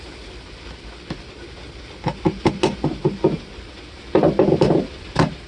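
Light knocks and clatter of pour-over coffee gear being handled: a jar of ground coffee, a plastic dripper and its paper filter. They come in irregular groups, one lone knock early, quick runs about two and four seconds in, and a single louder knock near the end.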